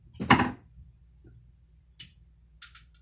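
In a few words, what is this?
hand tools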